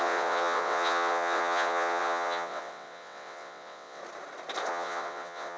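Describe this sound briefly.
Wooden spatula and metal ladle stirring and turning fried rice in a wok over a gas flame.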